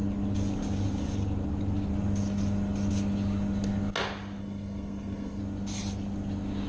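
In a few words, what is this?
spray can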